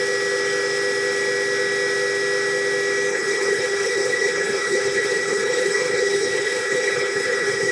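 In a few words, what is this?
lathe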